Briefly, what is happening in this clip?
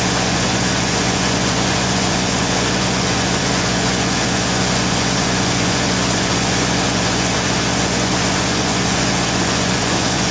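A machine idling steadily, a low hum that stays the same throughout with no starts, stops or strikes.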